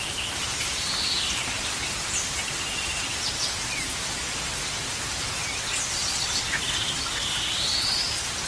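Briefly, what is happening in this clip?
Steady hiss of water, with birds chirping in short rising and falling calls several times.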